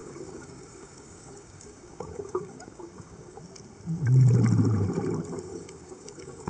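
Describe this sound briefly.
Scuba regulator breathing heard underwater.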